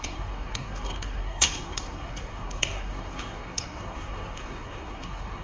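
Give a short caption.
Eating sounds at a meal: scattered small clicks and taps of tableware and hands on food over a steady background hum.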